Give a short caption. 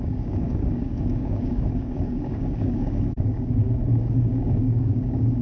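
Wind buffeting the microphone of a GoPro Hero Session on a road bike riding in a peloton, over steady tyre and road noise.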